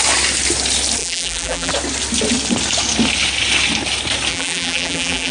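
Water trickling and splashing, poured from a plastic jug onto chopped green fodder in a cattle trough, over a steady hiss with a few small scattered sounds.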